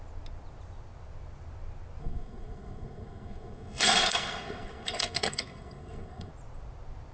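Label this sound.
air rifle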